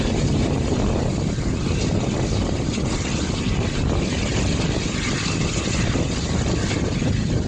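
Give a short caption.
Steady wind and rumbling running noise of a moving steam-hauled train, heard at an open carriage window.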